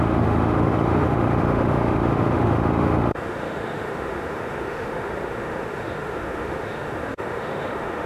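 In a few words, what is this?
outdoor ambience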